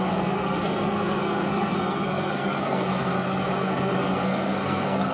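Steady engine running sound, loud and unchanging, with a constant low hum under a dense rumble.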